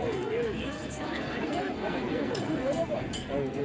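Background chatter: several people talking at once, their voices overlapping, with no single clear speaker.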